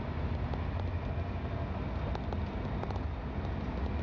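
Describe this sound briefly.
Steady low rumble of a moving road vehicle: engine and tyre noise on wet tarmac, unbroken and even throughout.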